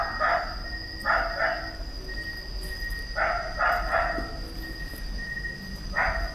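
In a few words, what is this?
dog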